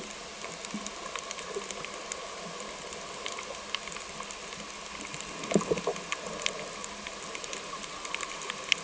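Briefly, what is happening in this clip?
Underwater ambience picked up through a camera's waterproof housing beside a rocky reef: a steady hiss with scattered sharp clicks and crackles throughout.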